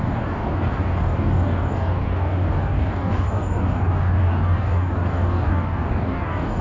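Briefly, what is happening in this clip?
Steady low rumble of outdoor background noise, with a few faint high chirps scattered through it.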